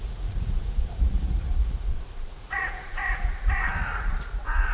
from/behind window, Mladinska, Maribor, Slovenia - september sounds
crows and others ...